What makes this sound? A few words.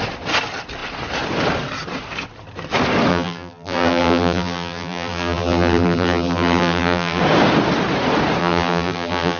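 shingle debris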